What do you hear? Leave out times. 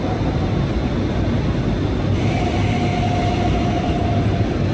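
Miami-Dade Metrorail train (Hitachi-built car) standing at the platform with a steady hum from its equipment.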